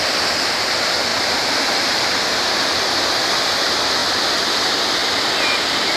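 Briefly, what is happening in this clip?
Steady rush of river water flowing over rocks.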